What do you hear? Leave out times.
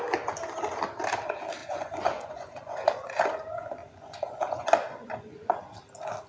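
Toddlers' hands in a plastic food container while they eat: a run of small clicks, taps and rustles, with some chewing.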